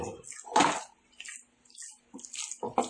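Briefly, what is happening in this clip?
A bare hand kneading and squeezing a wet burger mixture of ground beef, egg, milk and breadcrumbs in a plastic bowl: irregular short squelches.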